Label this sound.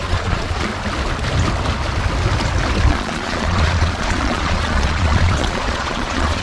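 stream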